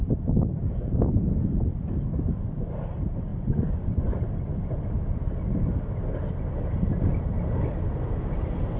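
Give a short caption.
SM31 diesel locomotive approaching and passing at low speed, its engine rumble building.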